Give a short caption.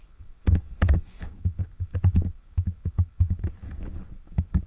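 Computer keyboard being typed on in quick, uneven runs of keystrokes, each with a dull low thump, as season years are entered into a text box.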